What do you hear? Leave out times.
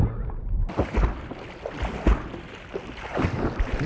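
Water splashing and sloshing around stand-up paddleboards on a lake, with irregular short splashes over an uneven low rumble.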